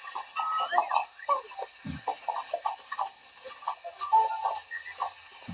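Children talking on a television programme, heard off the TV set as filmed by a phone, with a brief low thump about one and a half seconds in and another just before the end.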